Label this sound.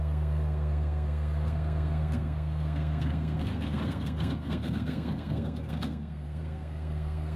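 skid steer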